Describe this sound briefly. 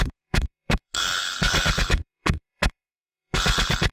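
Amiga demo soundtrack in the tracker style.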